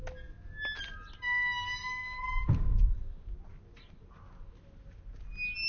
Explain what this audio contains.
Rusty church gate
Opening and closing a rusty gate into a graveyard
Recorded with ZoomH5
squeak, rusty, squeaky, open, gate, close, church